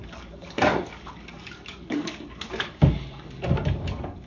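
Kitchen tap running into a sink while plastic juicer parts are rinsed under it, with several knocks as the parts are handled, the loudest about a second in and about three seconds in.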